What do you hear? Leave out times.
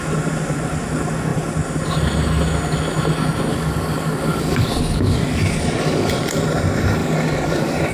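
Hot air rework station blowing steadily onto a laptop motherboard to heat the solder, with a faint constant hum under the airflow. A few sharp clicks and taps break in.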